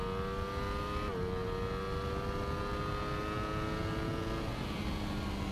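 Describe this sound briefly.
Ducati Streetfighter V4's 1103 cc V4 engine pulling hard under full throttle.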